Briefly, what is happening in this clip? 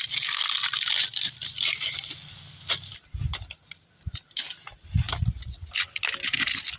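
Sticks and split wood knocking and clattering against the stones of a campfire ring, with rustling and scraping as old ash and twigs are cleared and kindling and shavings are laid.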